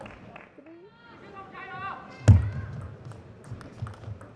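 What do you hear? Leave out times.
Table tennis ball clicking off rackets and bouncing on the table.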